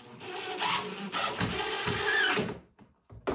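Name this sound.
cordless drill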